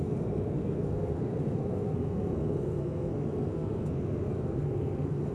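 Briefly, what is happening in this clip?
Steady low rumble of a Boeing 787-9's cabin in cruise, the noise of airflow and engines heard from a passenger seat.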